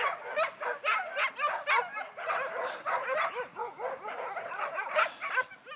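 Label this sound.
dog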